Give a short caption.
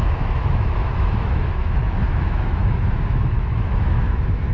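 Wind buffeting the microphone of a camera moving along on a bicycle, a steady low rumble.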